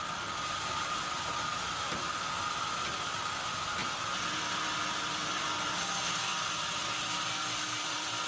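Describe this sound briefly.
Sawmill band saw running, its blade sawing lengthwise through a log on the carriage.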